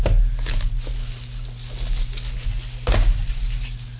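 Hands handling and opening a trading card box's packaging: light crinkling and taps, with one louder crinkle or knock about three seconds in. A steady low hum runs underneath.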